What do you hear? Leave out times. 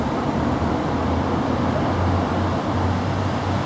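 Steady outdoor background noise with a low, wavering rumble and no distinct events.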